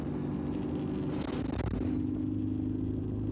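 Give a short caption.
ADL Enviro200 Dart single-decker bus's diesel engine running steadily while the bus is under way, heard on board.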